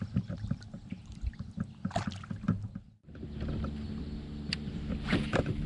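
Water lapping and knocking against an inflatable paddleboard, with low rumbling and irregular small knocks, and two brief splashes, one about two seconds in and one near the end. The sound cuts out for a moment about three seconds in.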